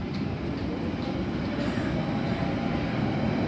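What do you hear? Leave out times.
London Underground Central line 1992 Stock train pulling out of the platform and gathering speed. Its running noise grows steadily louder.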